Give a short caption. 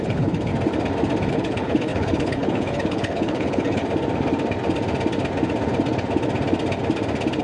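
Heritage British Rail diesel locomotive's Sulzer engine idling steadily, with a fast, even pulse.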